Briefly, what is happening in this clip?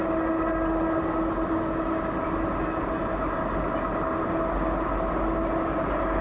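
Captrain 5003 freight locomotive approaching.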